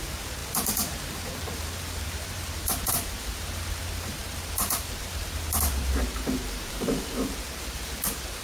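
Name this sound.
micrometer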